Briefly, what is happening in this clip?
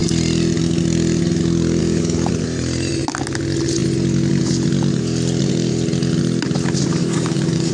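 A small engine running steadily with an even drone, and a scattering of sharp clicks and snaps on top.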